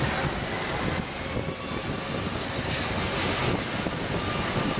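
Zurich Cobra low-floor electric tram rolling past close by on street track, with a steady rumble of wheels on rail and running gear.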